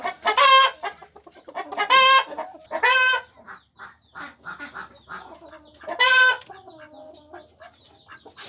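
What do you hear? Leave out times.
Chickens clucking.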